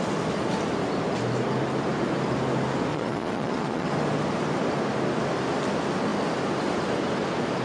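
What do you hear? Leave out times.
City street traffic noise.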